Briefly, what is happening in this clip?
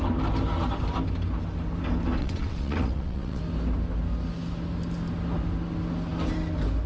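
Excavator diesel engine running steadily under digging load, heard from inside the cab, with a constant low hum. Over it come the hydraulics working the arm and scattered knocks and scrapes as the bucket digs through soil.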